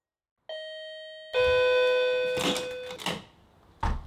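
Two-note doorbell chime: a higher note, then a lower, louder note that rings out and fades. A few knocks follow, ending in a sharp clack about three and a half seconds in as the front door is opened.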